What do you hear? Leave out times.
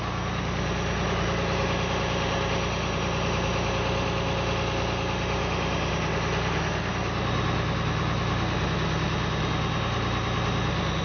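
International Harvester 1206 tractor's turbocharged six-cylinder diesel engine running steadily.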